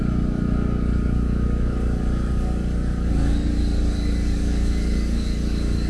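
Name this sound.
vehicle engine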